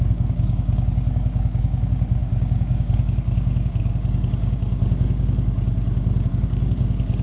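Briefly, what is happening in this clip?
Harley-Davidson Road King Police motorcycle's Screamin' Eagle 120 cubic inch V-twin crate engine idling steadily.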